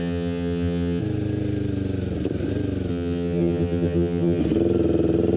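Kawasaki Ninja 400's parallel-twin engine heard through a full aftermarket exhaust with the catalytic converter removed, running steadily while riding. About one and a half seconds in it drops in pitch and turns rough and uneven, then rises again in pitch near the end as the bike pulls away.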